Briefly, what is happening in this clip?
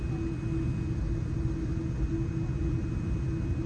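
Steady rumble and constant hum inside the cabin of a Boeing 787-9 Dreamliner taxiing on the ground, with a faint steady high whine above it.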